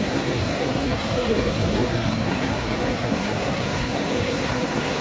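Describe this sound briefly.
Loud, steady whir and hum of a running fried-snack production line: motors, conveyors and fans together, with a steady tone over an even noise.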